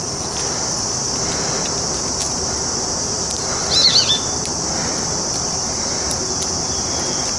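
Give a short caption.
Steady high-pitched insect trill, like crickets.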